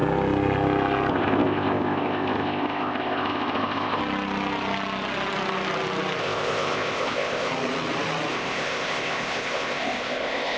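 Helicopter flying low overhead, its rotor and engine running loud and steady. The tone sweeps down and back up as it passes over, and it fades a little near the end.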